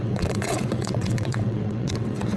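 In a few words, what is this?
snack wrapper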